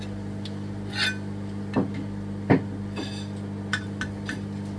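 A few scattered light clicks and clinks of cutlery against plates over a steady low hum.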